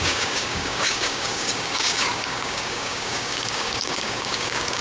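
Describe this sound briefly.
A Shih Tzu and a ferret scuffling at a ribbed flexible play tube: light, scattered scratches, rustles and clicks from paws and the tube's plastic ribs.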